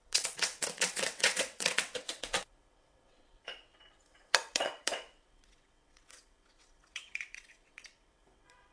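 A rapid run of sharp clicks and clinks for about two seconds. Then, a little before halfway, two sharp knocks as an egg is cracked on the rim of a glass mixing bowl, followed by faint small clicks from the shell as the egg is separated.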